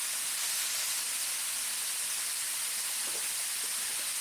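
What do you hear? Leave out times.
Freshly added diced sweet potatoes frying in hot oil in a pan.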